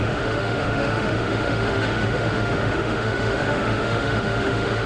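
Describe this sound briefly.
Police trucks and vans idling with a steady engine hum, with voices in the background.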